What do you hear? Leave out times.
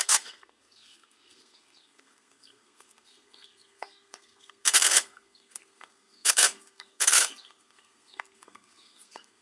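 Sharp plastic clicks and clatter from a Maytag washer timer's plastic housing as it is handled and snapped shut.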